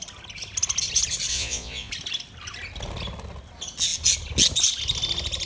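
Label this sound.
budgerigar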